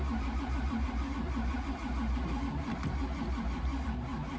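Starter cranking the dual-carb 383 stroker V8 of a 1985 Camaro Z28 in a cold start, heard from inside the car; the engine turns over rhythmically without catching, and the cranking stops suddenly just before the end. The engine is reluctant to start in the cold.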